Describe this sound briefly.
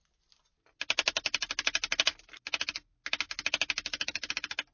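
A wood chisel paring and splitting chips off an oak block to rough out a mallet handle: about a dozen short strokes, each a rapid run of fine crackling clicks.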